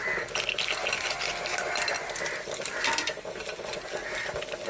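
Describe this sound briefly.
Raw blue crab pieces being dropped and pushed by hand into a clay pot of fried masala. The hard shells make irregular clicks and knocks against each other and the pot, over a faint steady hum.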